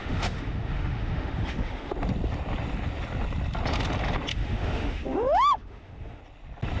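Wind buffeting the microphone and knobby tyres rolling over dirt singletrack on a mountain bike descent. About five seconds in, a short squeal rises in pitch and breaks off, and the rushing noise then drops away for about a second before it returns.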